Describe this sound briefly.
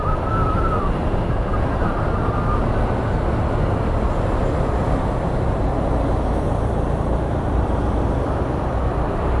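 Motorcycle on the move: engine running under a steady rush of wind and road noise.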